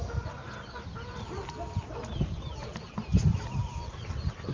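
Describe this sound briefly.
Chickens clucking in short, scattered calls, with low rumbling bursts on the microphone that are louder than the calls.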